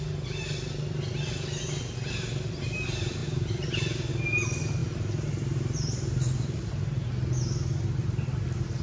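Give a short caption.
Birds chirping repeatedly, with a few loud high calls that fall sharply in pitch, over a steady low hum.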